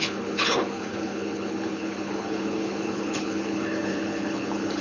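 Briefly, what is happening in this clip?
A few short metal clinks and clatters as bolts are worked out of an old electric motor's end cover with pliers.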